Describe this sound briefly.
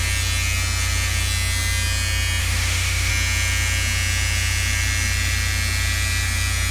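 Electric hair clippers running with a steady buzz while cutting hair.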